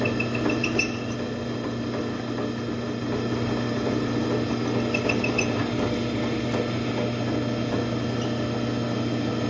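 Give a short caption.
Drill press running with a Delta hollow-chisel mortising attachment cutting into yellow pine: a steady motor hum under the scratchy grinding of the bit and square chisel chewing through the wood.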